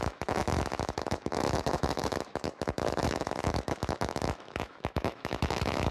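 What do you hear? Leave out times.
A 10,000-cracker string (ladi) of Standard-brand firecrackers going off in a rapid, unbroken chain of bangs as it burns along its length.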